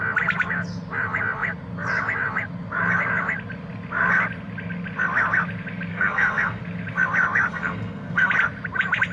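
Common quail calling: a run of short raspy notes, each less than a second after the last. Near the end comes a fast burst of rapid clicking notes.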